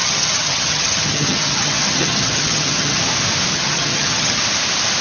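Steady heavy rain falling during a thunderstorm, with a low rumble of thunder through the middle and two brief sharp knocks.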